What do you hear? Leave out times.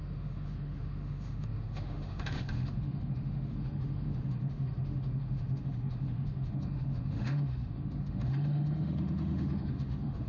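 Truck engine running steadily.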